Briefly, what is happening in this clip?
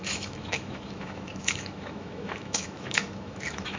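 Close-up eating sounds of a mouthful of chow mein noodles being chewed.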